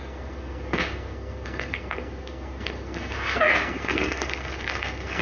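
Clear plastic packaging handled in gloved hands: a couple of sharp taps, then light crinkling. About two-thirds through comes one short, high-pitched yelp, the loudest sound here.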